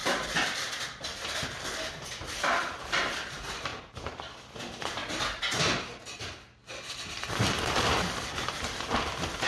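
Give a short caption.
Irregular knocks, taps and clatter of hand work on a stripped wooden ceiling frame from a stepladder during renovation, with a faint steady low hum underneath.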